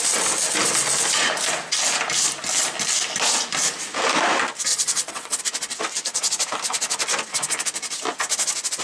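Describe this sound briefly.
Stiff brush scrubbing a wet die-cast model car body, bristles rasping on the metal.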